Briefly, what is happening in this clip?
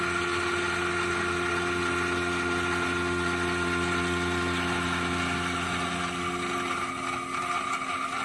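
3-axis CNC milling machine cutting a circular pocket in a metal block with an end mill under flowing coolant: a steady spindle-and-cutting noise with several held tones.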